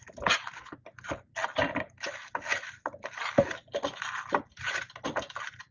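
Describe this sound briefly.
Hands tossing and rubbing oiled, seasoned kabocha squash wedges together on a cutting board: a fast, irregular run of short scraping and knocking noises.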